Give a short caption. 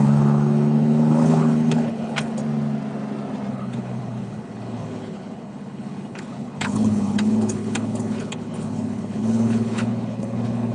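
Off-road SUV engine heard from inside the cabin while driving fast on sand: it climbs in pitch and drops back several times as it shifts up through the gears.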